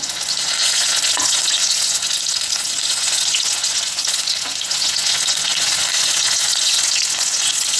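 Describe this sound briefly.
Batter-coated boiled potatoes shallow-frying in hot oil.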